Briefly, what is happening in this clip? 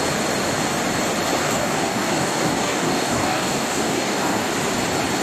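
Fast-flowing river running over rocks and rapids: a steady, unbroken rush of water.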